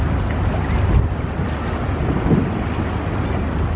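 Low, steady rumble of a seagoing cargo ship's engine as the ship moves slowly past at close range, mixed with wind buffeting the microphone.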